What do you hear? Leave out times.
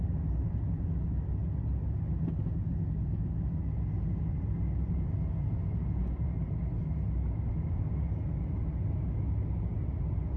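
Airbus A350-1000 takeoff heard from inside the cabin: the Rolls-Royce Trent XWB-97 engines at takeoff power, with a loud, steady rumble through the takeoff roll and liftoff.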